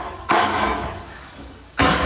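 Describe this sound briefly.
Commercial flushometer toilet flushing: a loud rush of water swirling down the bowl, coming in several surges with short breaks between them.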